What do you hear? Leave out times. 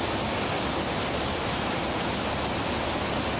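Rushing water of a rocky stream's rapids.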